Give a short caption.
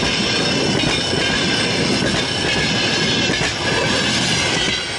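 Passenger coaches rolling past at speed, wheels clacking over the rail joints with a rushing rumble.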